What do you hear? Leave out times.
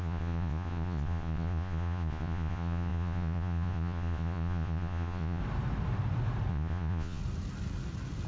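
Car cabin noise while driving at speed: a steady low rumble of engine, tyres and wind.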